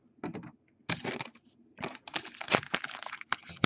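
Foil trading-card pack wrapper crinkling in the hands as it is torn open: short bursts of crackling, then near-constant crinkling for the last two seconds.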